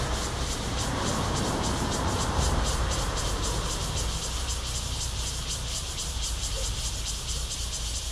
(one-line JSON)
{"title": "Sec., Zhonghua Rd., Luye Township - Cicadas and Traffic Sound", "date": "2014-09-07 09:28:00", "description": "Cicadas sound, Birdsong, Traffic Sound, Small village, Near the recycling plant\nZoom H2n MS+ XY", "latitude": "22.95", "longitude": "121.14", "altitude": "196", "timezone": "Asia/Taipei"}